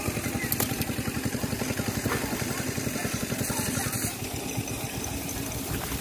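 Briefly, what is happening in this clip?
An engine running steadily, a fast even throb.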